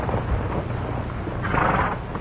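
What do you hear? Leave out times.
Horses galloping on a dirt street: a ragged run of hoofbeats with dust-muffled thuds, over the steady low hum of an old film soundtrack.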